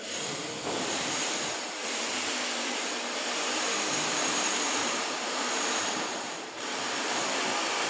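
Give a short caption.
An electric power tool's motor runs in long stretches, stopping and starting again several times.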